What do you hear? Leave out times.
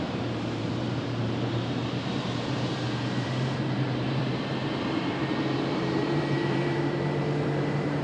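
Jet airliner engines running, a steady rushing noise.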